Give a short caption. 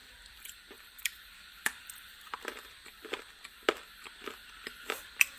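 Close-miked crunching as a hard block is bitten and chewed.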